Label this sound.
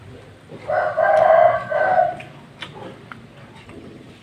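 rooster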